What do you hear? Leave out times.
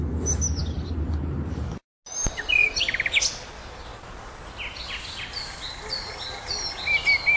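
Small birds chirping and singing, in short repeated calls, through several spliced outdoor clips with two abrupt cuts.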